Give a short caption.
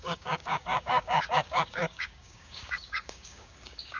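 Domestic ducks quacking faintly off and on, starting with a quick run of short calls.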